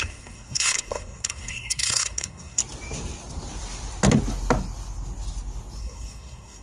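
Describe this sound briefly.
Scattered clicks and knocks of metal hand tools in a car's engine bay as a bolt is worked on with a long T45 Torx extension.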